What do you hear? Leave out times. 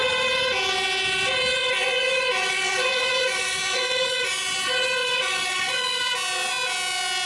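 Dutch two-tone sirens of a fire engine and the emergency vehicles following it, each switching back and forth between a high and a low note, with more than one siren overlapping.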